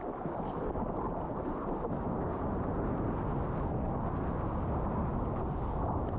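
Steady rush of water and wind over a surfer's action camera as he rides a breaking wave, the water streaming past the board and his trailing hand.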